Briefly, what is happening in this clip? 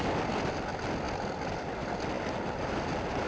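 Class 31 diesel-electric locomotive's English Electric V12 engine running under power at the head of the train, heard from an open carriage window behind it, mixed with steady wind and wheel-on-rail noise.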